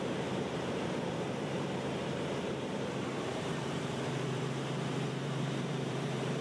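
Steady drone of a helicopter's engine and rotor heard inside the cabin in flight, with a low hum that grows stronger about four seconds in.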